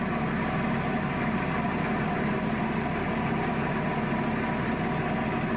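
Tugboat's diesel engine running steadily under load while towing, a constant drone with no change in pitch or level.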